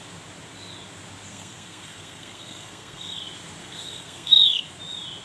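Javan grey-throated white-eye (opior jawa) calling: a string of about seven short, falling chirps, the loudest one about four and a half seconds in, with a sharp click at the same moment.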